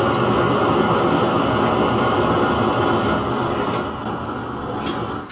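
Gas burner of a homemade aluminium-melting furnace running with a steady roar. It eases off in the last second or two and drops away sharply near the end.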